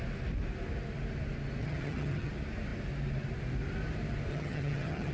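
Volvo D8K 350 hp Euro 6 inline-six diesel engine of an articulated bus running, heard inside the passenger cabin as a steady low rumble and drone. There is a single thump just under half a second in.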